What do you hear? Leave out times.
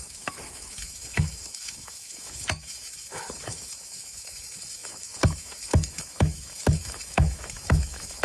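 Small hatchet chopping into a flat wooden stick.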